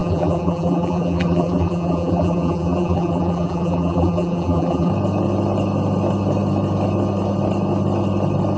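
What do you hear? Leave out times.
Steady low electric hum of the embroidery sewing machine's motor running idle, not stitching, with a few faint ticks.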